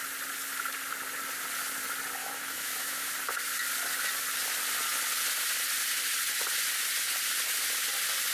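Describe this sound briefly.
Steady faint hiss with a low steady hum underneath and a few soft ticks.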